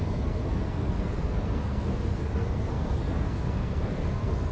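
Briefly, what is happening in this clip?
Steady low rumble and drone of a long escalator running while it is ridden.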